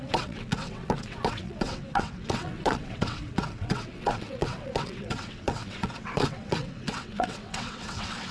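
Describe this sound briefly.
Wooden pestle pounding dry ingredients in a wooden mortar.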